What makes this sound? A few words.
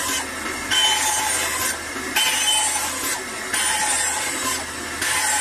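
bandsaw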